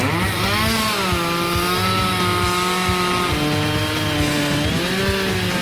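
Chainsaw revving up to full throttle within the first second and then running at high, steady revs as it cuts through a large log; the pitch dips briefly about five seconds in and picks back up.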